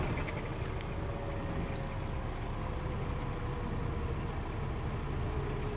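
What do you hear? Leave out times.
Interior of a Scania K114 IB coach at motorway speed: its 11-litre inline-six diesel drones steadily under tyre and road noise.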